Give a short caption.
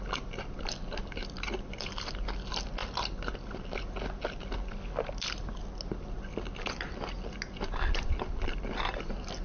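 Chewing of chewy braised cat's eye snail meat: steady wet mouth sounds broken by many short, sharp clicks.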